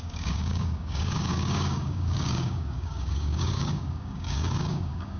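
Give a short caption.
Lifted Chevy mega truck's engine running loud and steady.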